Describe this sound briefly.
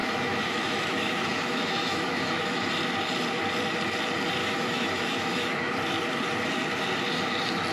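Small lathe motor running steadily with a whine, while sandpaper is held against a wood-inlay ring turning on the lathe mandrel, adding a hiss that comes and goes as the paper presses on and lifts off.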